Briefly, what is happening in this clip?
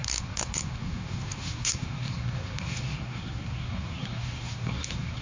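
Nylon zip tie being pulled through its locking head, ratcheting in several short bursts.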